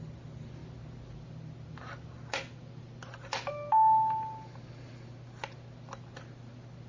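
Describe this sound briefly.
Two sharp clicks as a wireless door/window contact sensor is triggered.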